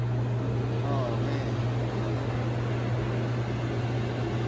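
Hydromassage bed running: a loud, steady low hum from its pump and water jets under the mat.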